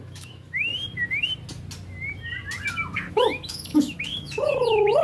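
Caged songbirds singing: rising whistled notes, then a louder run of varied calls with lower, fuller notes about two and a half to four and a half seconds in, among short sharp chirps.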